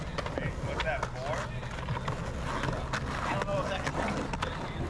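Skateboard wheels rolling over rough, cracked asphalt, a steady rumble broken by many sharp clacks of boards on the ground.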